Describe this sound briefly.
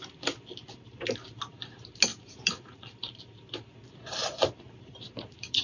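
Metal spoon clinking and scraping in a glass bowl of mustard greens.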